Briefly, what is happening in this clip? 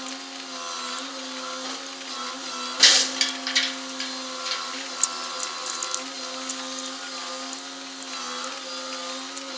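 Crane machinery of a gravel-unloading grab-crane ship running with a steady mechanical whine of several held tones, sped up to double speed.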